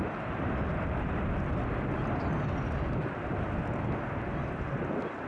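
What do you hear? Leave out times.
Jet engine noise of a Boeing 777-300ER decelerating on its landing roll.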